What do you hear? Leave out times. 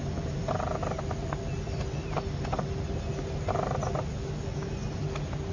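Frogs croaking.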